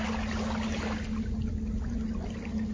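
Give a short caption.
Small waves of a calm sea breaking gently on a pebble beach.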